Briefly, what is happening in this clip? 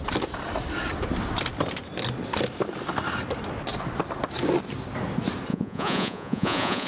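Metal ball valve parts clicking and clinking as they are handled and fitted together in assembly.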